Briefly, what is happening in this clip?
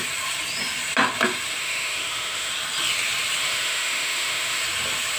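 Chicken pieces frying in spice paste in a nonstick wok, sizzling steadily.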